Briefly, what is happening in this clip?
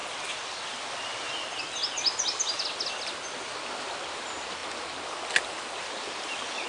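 Fast-moving creek water rushing steadily.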